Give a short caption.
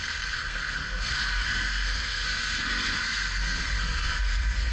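Caterpillar 299D3 compact track loader's diesel engine running steadily at working speed, with a few short clanks from the machine.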